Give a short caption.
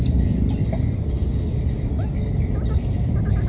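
Outdoor ambience: a steady low rumble.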